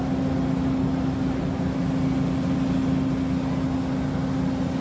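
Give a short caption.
Steady low diesel hum of a passenger train standing at the platform.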